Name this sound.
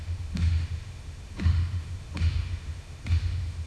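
basketball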